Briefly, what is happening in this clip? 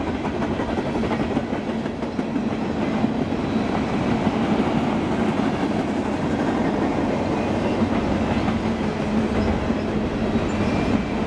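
Freight cars of a manifest train rolling past at trackside: a steady rumble of steel wheels on the rails, with occasional clacks of wheels over the track.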